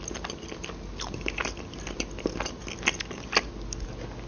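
Close-miked chewing of a mouthful of boiled meat dumplings (pelmeni), with soft wet mouth clicks and smacks at irregular intervals.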